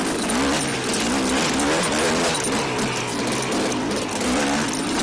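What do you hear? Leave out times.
KTM dirt bike's engine heard from the rider's helmet camera, revving up and down again and again as the throttle is worked through the trail, over steady wind and chassis noise on the microphone.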